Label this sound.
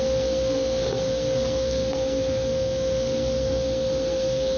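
hum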